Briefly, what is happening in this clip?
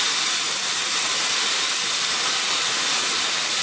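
Stick welding arcs on a steel pipe joint: cellulosic electrodes burning with a steady hiss, two welders working the joint at once.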